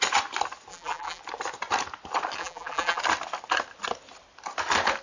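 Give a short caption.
Cardboard mouse box being handled and pried open by hand: irregular rustling, scraping and clicking of the packaging flaps.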